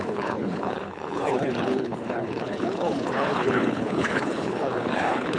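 Indistinct talking of several people's voices, no words clear, over a steady background rush.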